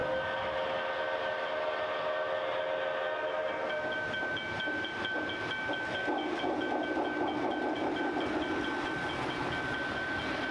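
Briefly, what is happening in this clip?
Lionel O-gauge model trains running on three-rail track, a steady rumble of wheels and electric motors.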